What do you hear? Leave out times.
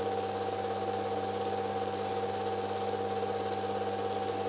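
Film projector running: a steady mechanical whirr with a constant hum that does not change.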